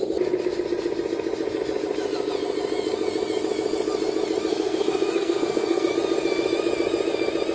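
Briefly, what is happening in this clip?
Radio-controlled model Hino 500 truck running as it drives, a steady engine-like drone with a higher whine that wavers in pitch.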